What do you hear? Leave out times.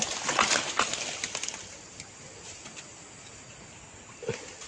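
Dry twigs and brush cracking and snapping in two irregular bursts of sharp cracks.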